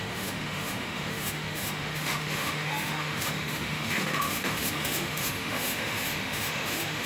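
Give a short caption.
A broom sweeping a concrete floor in quick, repeated scratchy strokes over a steady low hum.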